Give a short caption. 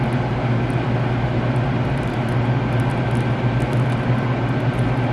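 Long press-on nails scratching and tapping.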